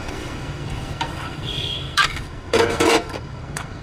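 Metal spatula clanking and scraping on a flat iron tawa, with steel utensils clinking: a handful of sharp clanks, the loudest cluster about two and a half seconds in.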